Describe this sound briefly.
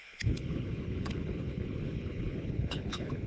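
Portable gas-cartridge camping stove being lit.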